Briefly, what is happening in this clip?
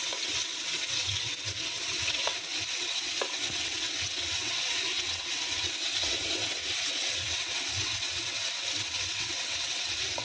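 Onion, green chilli and tomato paste with nigella seeds frying in hot oil in a kadai: a steady sizzle with occasional small pops, while a wooden spatula stirs and scrapes the pan.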